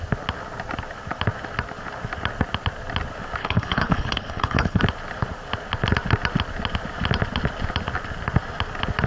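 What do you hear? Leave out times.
Bicycle jolting over a rough, stony dirt track: dense, irregular knocks and rattles over a steady rush of tyre and wind noise.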